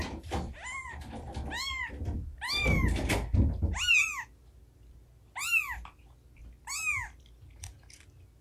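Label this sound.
kitten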